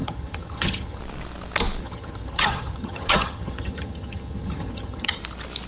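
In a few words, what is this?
slime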